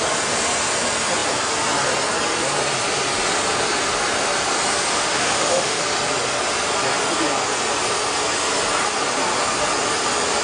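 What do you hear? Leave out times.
Oxy-fuel hand torch flame hissing steadily as it heats a forged steel flower held at the vise.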